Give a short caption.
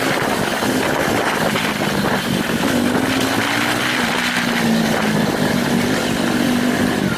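Motorcycle engine heard from on board while riding, its pitch rising and falling several times with the throttle, over a steady rush of wind and road noise.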